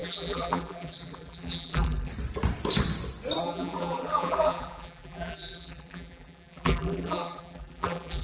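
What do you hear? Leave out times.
A basketball bouncing on a hardwood gym floor.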